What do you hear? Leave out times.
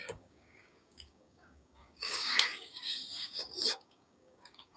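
A man's heavy, noisy breaths in four short puffs, the last with wet mouth clicks and chewing as he bites into a chicken leg piece.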